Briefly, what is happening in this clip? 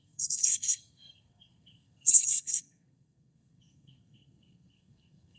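Blue-crowned hanging parrot (serindit) giving shrill, high-pitched chirping calls, each short and sharp, in quick runs.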